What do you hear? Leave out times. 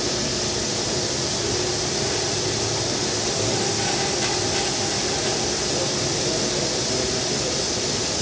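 Granite CNC router spindle turning a diamond tool while an abrasive dressing stick is swept against it: a steady, loud hiss with a faint steady hum underneath.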